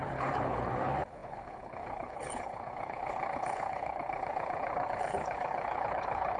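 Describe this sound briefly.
GAZ-66 off-road truck engine running under load as the truck crawls over a dirt mound.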